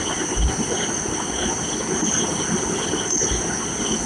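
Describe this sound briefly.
Metal spatula stirring onions and garlic paste frying in an aluminium kadhai.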